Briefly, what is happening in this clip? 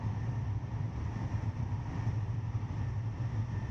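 Electric special rapid train running at speed through a rail tunnel: a steady low rumble of wheels on rail, with a faint steady whine above it.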